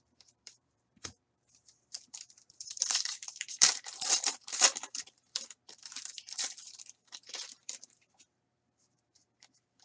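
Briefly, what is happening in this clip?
Trading-card pack wrappers being torn open and crinkled in two spells.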